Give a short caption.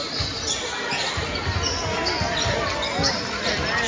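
Many voices chattering in a school gymnasium, with sneakers squeaking on the hardwood court and a few thuds of a basketball bouncing.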